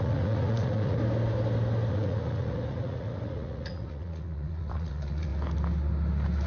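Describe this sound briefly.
Combine harvester's diesel engine running steadily as the machine drives slowly, a loud low hum that swells and eases.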